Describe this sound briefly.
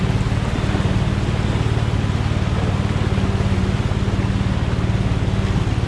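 Off-road 4x4's engine running steadily at a constant pitch, with a steady rushing noise, as it works through mud.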